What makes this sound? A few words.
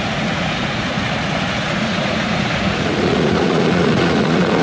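hydrant water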